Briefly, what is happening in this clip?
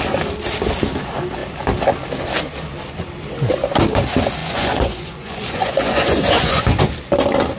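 Thin clear plastic bag crinkling and rustling in irregular crackly bursts as it is handled and pulled off a plastic part.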